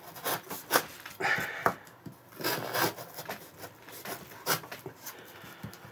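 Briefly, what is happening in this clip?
M390 steel knife blade sawing back and forth against a 22 mm jute rope, a string of short, irregular rasping strokes. The blade won't bite into the rope at all: its edge is dulled.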